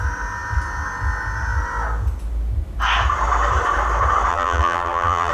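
DCC sound decoder in an HO-scale B class diesel locomotive model playing its startup sequence through the model's small speaker. A steady whine cuts off a little over one and a half seconds in, and after a short pause the diesel engine sound starts abruptly about two and a half seconds in and keeps running, louder.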